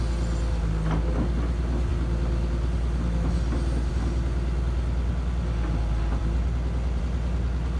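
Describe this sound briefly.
Link-Belt 3400 excavator's diesel engine running steadily.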